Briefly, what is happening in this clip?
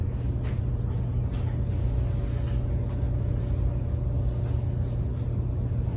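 Room tone of a meeting hall: a steady low hum, with a few faint scattered clicks and rustles.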